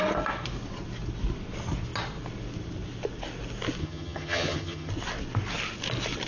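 Sharp clinks and knocks of a stainless steel mixing bowl and spatula, scattered irregularly, as thick sponge-cake batter is poured and scraped out into a metal springform pan.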